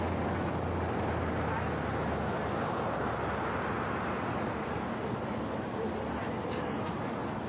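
Insects chirping in a slow, even repeating pulse over a steady background hiss. A low hum underneath stops a little under two and a half seconds in.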